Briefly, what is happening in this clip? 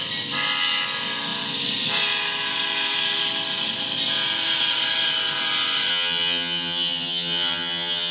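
Locomotive air horn sounding a chord of several tones in a run of long blasts, over the low rumble of an approaching train.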